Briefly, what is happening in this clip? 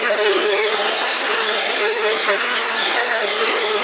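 Hoover Nano Cyclonic vacuum cleaner running steadily, with a continuous high motor whine over the rush of air.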